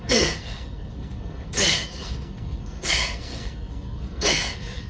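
A man's sharp, forceful breaths, four in a row about a second and a half apart, each with a short voiced tone sliding down in pitch, in time with the reps of a barbell bent-over row. A steady low hum runs underneath.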